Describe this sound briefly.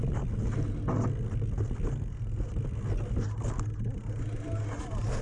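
A mountain bike descending a dirt trail at speed: a heavy steady rumble of wind buffeting the action camera's microphone and tyres on the ground, with frequent short clicks and rattles from the bike over the rough trail.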